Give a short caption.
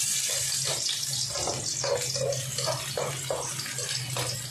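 Chopped garlic sizzling in hot oil in a nonstick wok.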